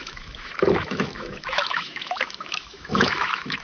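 Double-bladed kayak paddle strokes: the blades dip and splash in the water and drip as they lift, with the splashing swelling about a second in and again just after three seconds.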